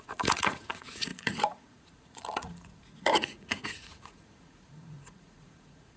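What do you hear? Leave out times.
Handling of small plastic and glass cosmetic bottles and a strawberry-shaped plastic slime container: scattered sharp clicks and taps of caps and containers.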